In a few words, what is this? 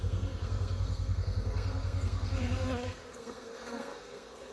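honeybee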